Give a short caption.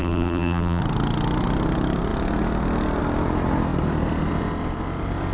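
Honda CB300F single-cylinder motorcycle engine running under way, with heavy wind rush over the microphone.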